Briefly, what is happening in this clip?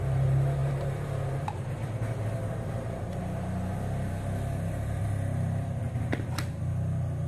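A steady low mechanical rumble, with a few light clicks from a plastic-and-metal camera mount being handled.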